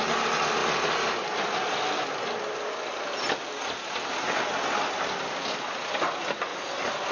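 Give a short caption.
Diesel engine of a small six-wheel dump truck revving hard in repeated surges as it tries to pull out of deep mud, its rear wheels spinning free.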